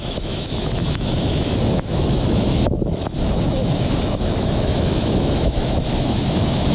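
Broken waves and whitewater churning and splashing right at a surfer's action camera, with wind and water buffeting the microphone. The sound goes briefly muffled twice, near the start and about two and a half seconds in, as the camera dips into the water.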